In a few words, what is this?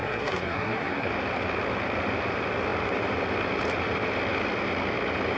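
aircraft engine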